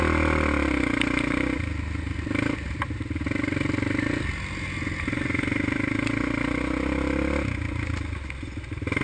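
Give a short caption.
ATV engine running as it is ridden along a trail, the throttle rising and falling with the terrain.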